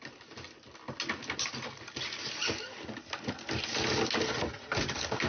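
Irregular clicks, light knocks and rustling of objects being handled and moved around by hand, busier about two thirds of the way through.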